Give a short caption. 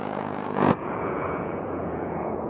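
A-10 Thunderbolt II's GAU-8 Avenger 30 mm rotary cannon firing in buzzing bursts.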